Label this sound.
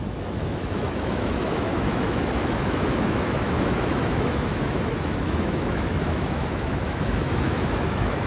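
river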